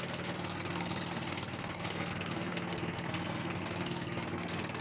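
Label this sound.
boat engine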